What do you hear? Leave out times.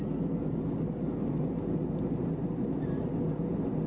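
Steady cabin noise of an Airbus A320-family jet airliner in flight, heard from a window seat: an even rush of airflow and engine drone with a steady low hum running through it.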